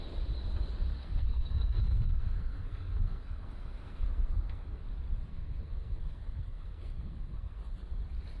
開元港, Koto island - In the dock
In the dock, Sound tideㄝConstruction Sound
Taitung County, Taiwan, 28 October